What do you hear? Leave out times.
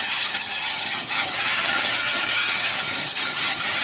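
Double-stack container freight train rolling past at close range: a steady rumble and clatter of steel wheels on the rails and of the cars, with scattered clanks.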